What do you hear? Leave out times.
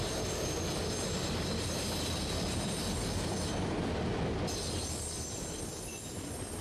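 Freight train cars rolling past close by, their wheels squealing high and steadily over the rumble of the train.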